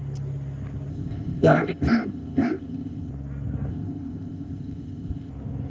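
A woman clears her throat about two seconds in, over a steady low hum of outdoor background noise.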